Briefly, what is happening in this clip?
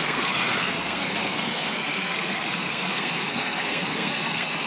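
Shallow rocky stream rushing and splashing over stones in a steady hiss of flowing water.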